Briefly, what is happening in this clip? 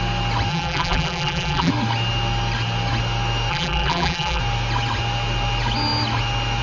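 Creality Ender 3 Pro 3D printer printing: its stepper motors give short, repeating pitched whines as the print head moves, over the steady hum of its hotend cooling fan.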